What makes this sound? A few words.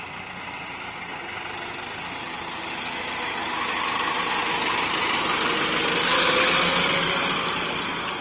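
tractor engine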